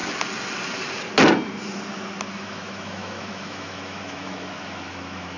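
2007 Ford Taurus SE's 3.0-litre V6 idling steadily after start-up, with a single loud thump about a second in.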